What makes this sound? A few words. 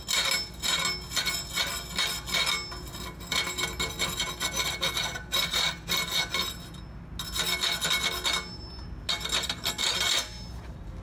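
scraper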